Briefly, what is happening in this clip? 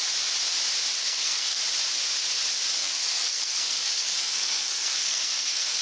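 Waterfall pouring down rock faces: a steady, even rush of falling water.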